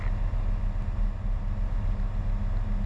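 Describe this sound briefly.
SportCruiser light-sport aircraft's Rotax 912 four-cylinder engine and propeller running at takeoff power, heard inside the cockpit, a steady drone through the takeoff roll and climb-out.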